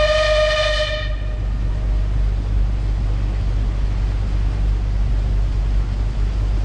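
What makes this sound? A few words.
boat whistle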